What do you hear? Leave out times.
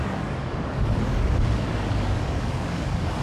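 Surf washing over rocks.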